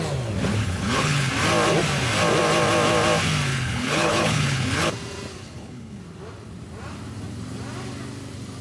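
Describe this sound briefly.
Several motorcycle engines revving, their pitch climbing and falling again and again.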